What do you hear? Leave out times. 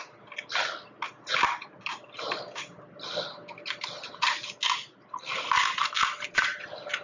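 King crab leg shells being cracked and pulled apart by hand: a string of sharp, irregular cracks and crunches, with chewing in between.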